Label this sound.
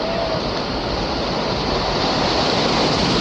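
waves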